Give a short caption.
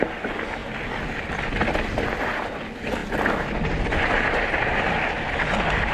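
Mountain bike riding over dry dirt and rocky singletrack: tyres crunching on the trail under a steady rush of wind on the microphone, with occasional knocks as the bike goes over rocks.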